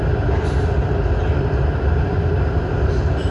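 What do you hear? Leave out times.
Glass electric kettle heating water toward the boil: a steady low rumble with a few faint clicks scattered through it.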